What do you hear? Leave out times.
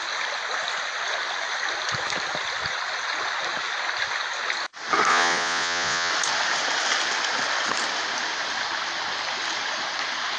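Steady rush of flowing river water, with a few faint scattered clicks.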